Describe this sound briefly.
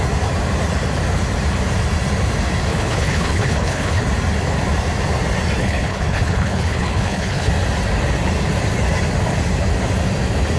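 Florida East Coast Railway freight train's hopper cars rolling past on steel wheels and rails: a loud, steady rumble.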